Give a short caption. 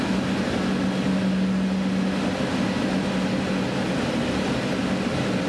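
Sanriku Railway diesel railcar running at speed, heard from inside the cab: a steady engine drone with a constant low hum under the rush of wheel and rail noise, closed in by a tunnel.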